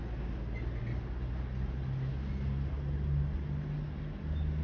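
Diesel freight locomotive engine running, a low drone that rises a little in pitch and swells about three seconds in.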